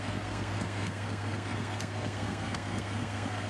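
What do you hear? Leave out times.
Avant compact loader's Kubota diesel engine running steadily under load while its hydraulic snowblower attachment spins and throws snow, a constant drone with a steady whine and a rushing hiss.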